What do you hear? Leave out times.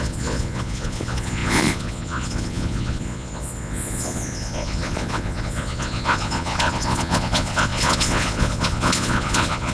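A dog panting as it trots about.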